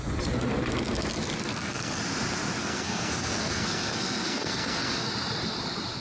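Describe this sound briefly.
Ocean surf breaking on the beach, with wind buffeting the microphone.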